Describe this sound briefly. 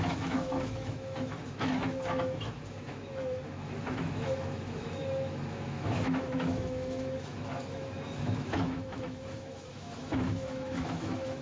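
JCB backhoe loader's diesel engine and hydraulics running with a steady whine as the bucket works against a brick wall, with about six sharp knocks and cracks of masonry breaking and falling.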